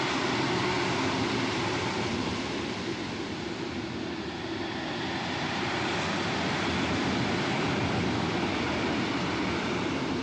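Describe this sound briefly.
Electric freight train passing: a Class 185 electric locomotive and its long train of intermodal wagons carrying swap bodies, with steady wheel-on-rail noise.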